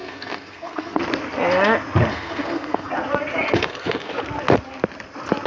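Three sharp knocks or clicks, the second and third about a second apart near the end, with a voice murmuring briefly before them.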